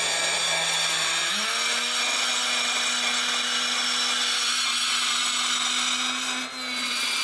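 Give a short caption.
Milwaukee cordless die grinder with a carbide burr grinding the intake port edge of a cast-iron 13B rotary side housing.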